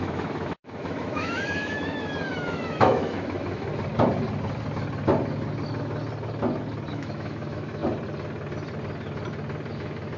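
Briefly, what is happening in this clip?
Tractor diesel engine idling steadily.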